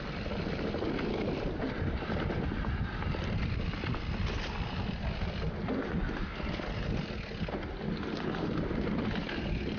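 Mountain bike riding down a dirt trail: wind buffeting the microphone over steady tyre noise, with frequent clicks and rattles as the bike jolts over the rough ground.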